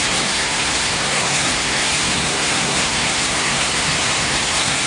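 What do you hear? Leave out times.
Heavy rain pouring onto wet asphalt, a steady, even hiss of splashing drops that neither builds nor fades.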